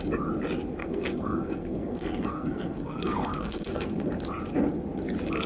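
A person chewing a crispy fried turon (banana spring roll), with faint crackly crunches of the fried wrapper; a quick run of three louder crunches comes about three and a half seconds in.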